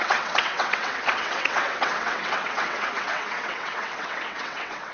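Audience applauding, many hands clapping at once, tapering off near the end.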